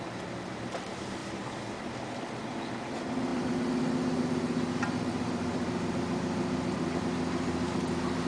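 Vehicle engine running steadily while driving. A louder, steady multi-tone hum sets in about three and a half seconds in and cuts off sharply near the end.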